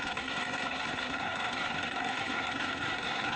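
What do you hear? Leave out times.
Steady hum and whir of the small electric motor of a display turntable slowly rotating.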